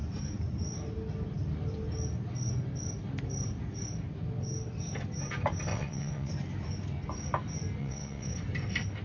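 A cricket chirping steadily, a short high chirp repeated evenly a couple of times a second. From about five and a half seconds in, a few brief light knocks as the kittens scuffle on the wooden stool.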